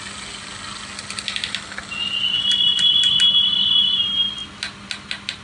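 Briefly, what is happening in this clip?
An ET420 electric multiple unit's sound decoder playing through the speaker of a Märklin Ae 6/6 model locomotive, the wrong sound set for this engine: a quick run of clicks.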